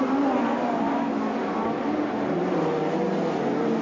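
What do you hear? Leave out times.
Winged Lightning Sprint cars racing on a dirt speedway, several engines running hard at once, their pitch rising and falling as the cars throttle through the turns and pass.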